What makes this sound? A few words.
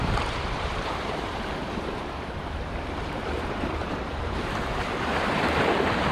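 ocean waves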